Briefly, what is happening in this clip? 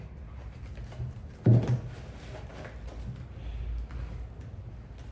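Plastic demoulding wedges being forced between a composite gauge-pod mould and the part on it, giving irregular sharp cracks and clicks as the two release from each other. A faint low hum lies under them.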